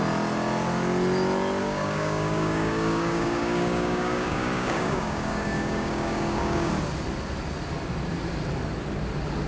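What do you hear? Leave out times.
Twin-turbo Ford Mustang's Coyote V8, heard from inside the cabin, accelerating in a short test pull.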